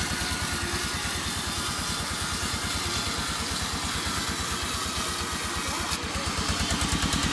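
Vertical reciprocating saw running and cutting through a teak board, a fast, steady chugging beat of blade strokes. From about five and a half seconds in it grows a little louder and harsher.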